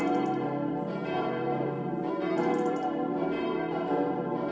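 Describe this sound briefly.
Full peal of four 1922 cast-steel church bells, tuned B, D, E and F sharp, swinging together with overlapping strokes and a dense ringing hum. The tuning is unfavourable, with the low B bell standing out clearly, and the D bell's clapper has long struck mostly on one side only.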